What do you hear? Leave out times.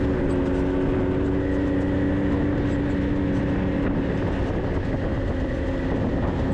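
Vehicle engine running steadily under way.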